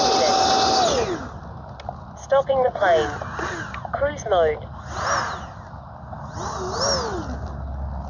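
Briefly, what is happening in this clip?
Electric ducted fan of an E-flite Habu SS 70 mm EDF jet throttled up on the ground as the jet taxis.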